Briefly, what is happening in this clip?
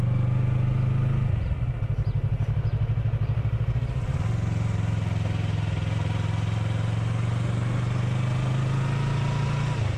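Motorcycle engine running under way.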